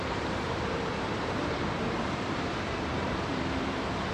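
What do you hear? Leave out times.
Steady rush of water, an even noise that cuts in suddenly and holds level throughout, with a few faint held tones beneath it.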